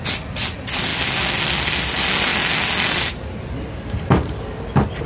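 Aerosol spray can spraying onto a cloth: a few short spurts, then one steady hiss of about two and a half seconds. Two sharp knocks follow near the end.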